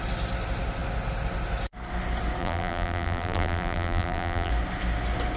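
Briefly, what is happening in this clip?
Diesel engines of a crawler-mounted railway turnout-laying machine running steadily, with scattered sharp metallic clicks and clanks over the hum.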